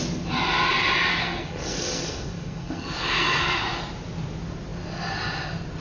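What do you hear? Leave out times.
A woman's faint, effortful breathing, about six breaths in a row, as she holds and shifts through a strenuous arm balance.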